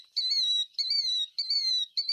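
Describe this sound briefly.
Recorded killdeer calling, played back from the Merlin bird app.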